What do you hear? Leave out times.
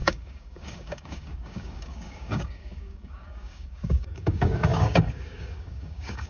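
Plastic door sill trim strip of a 1997 Toyota Corolla being pulled loose by hand: a series of sharp clicks and knocks as its clips give.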